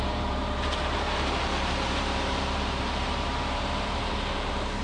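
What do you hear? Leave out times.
Concrete mixer truck's diesel engine running steadily.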